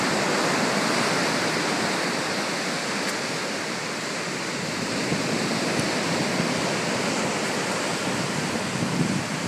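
Ocean surf breaking and washing up a beach: a steady rushing of waves, swelling and easing a little.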